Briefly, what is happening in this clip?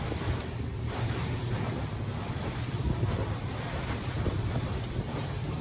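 Boat under way at speed over choppy sea: water rushing and splashing along the hull and wake over a steady low engine drone, with wind buffeting the microphone.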